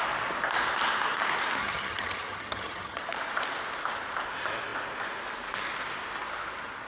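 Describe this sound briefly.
Audience applause that swells and fades several times, thinning to a few separate claps between the louder waves.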